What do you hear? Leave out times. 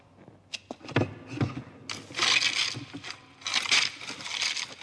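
A few sharp footstep taps.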